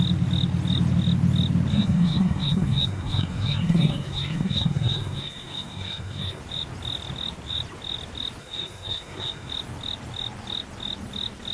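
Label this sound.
cricket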